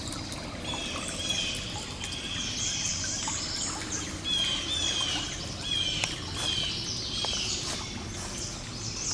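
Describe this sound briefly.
A small stream trickling and burbling steadily.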